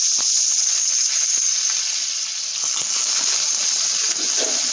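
Ginger and green chilli strips sizzling in a very hot wok, a loud steady hiss of steam with a few sharp crackles. The hiss eases slightly partway through and swells again about three seconds in.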